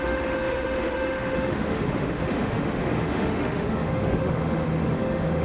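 Boat engine running steadily, a constant mechanical drone with a steady hum.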